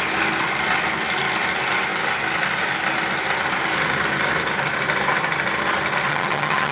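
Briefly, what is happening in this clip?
Small electric motors of a homemade model combine harvester running steadily, turning its reel and cutter through a belt and pulley.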